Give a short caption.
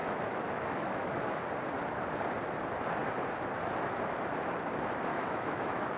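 Steady wind rush over a helmet-mounted camera's microphone on a moving sport motorcycle, with the bike's engine and tyre noise blended into it.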